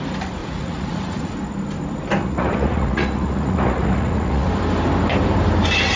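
Hydraulic floor jack being worked under a car: scattered clicks and knocks as its long handle is pumped, with a low hum building about halfway through. A loud harsh scraping rasp with some ringing comes near the end.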